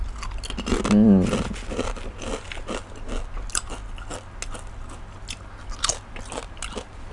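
Crunchy spicy nacho-cheese chips being bitten and chewed close to the microphone: a steady run of sharp, crisp crunches, with a brief hummed voice sound about half a second in.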